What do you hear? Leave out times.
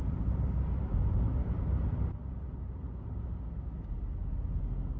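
Road and engine noise inside a moving car's cabin.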